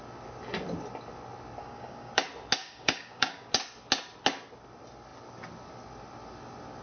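Hammer blows on metal tools against a Briggs & Stratton lawn mower engine, knocking the crankcase cover loose from the block: a light scraping clunk about half a second in, then seven sharp, ringing strikes at about three a second.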